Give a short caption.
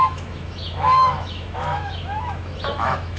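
Birds calling.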